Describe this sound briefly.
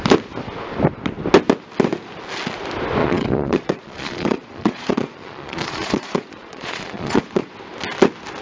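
Aerial fireworks bursting in a dense, continuous barrage.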